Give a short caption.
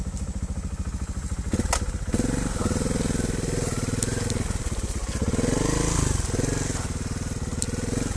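Trials motorcycle engine running at low speed and revving in short bursts as the bike is ridden over a rough forest trail, with knocks and clatter from the bike over the ground.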